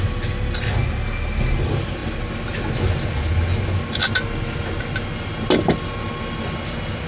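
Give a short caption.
Scattered metallic clinks and knocks of hand tools and a loose exhaust muffler being handled while the muffler is unbolted from a lawnmower engine. There are about eight irregular knocks.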